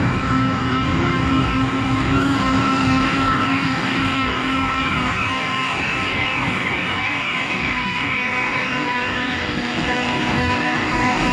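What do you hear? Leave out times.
Several radio-controlled racing boats running at speed together, their engines making a steady high-pitched whine of overlapping pitches that drift slightly up and down.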